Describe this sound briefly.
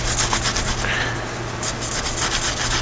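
Rubbing at the still-tacky leather repair compound on a car armrest, in several stretches of quick, scratchy strokes.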